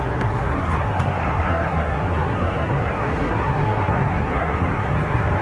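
Steady low outdoor rumble with a few faint clicks as potatoes are picked out of loose soil.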